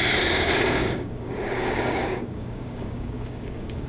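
Spray bottle misting a half-water, half-Windex mix onto a diamond sharpening plate: two hissing sprays, the first louder and about a second long, the second shorter and fainter.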